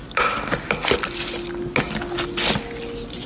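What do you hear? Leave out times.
A meat mallet mashing and stirring ground turkey in a crockpot: wet squelches with irregular clicks and knocks of the tool against the pot.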